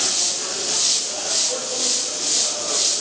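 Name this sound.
airbrush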